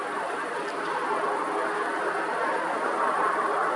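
Road traffic noise: a steady rush of passing cars, growing a little louder toward the end.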